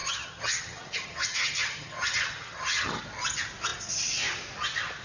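Long-tailed macaques screaming during a chase: a rapid run of about a dozen short, shrill calls, one on the heels of the next, with a higher squeal about half a second in.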